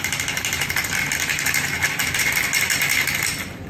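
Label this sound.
cocktail shaker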